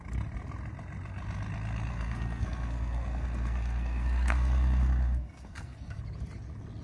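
Wooden boat's engine running, growing steadily louder for about five seconds, then dropping off abruptly about five and a half seconds in, as it is throttled while docking.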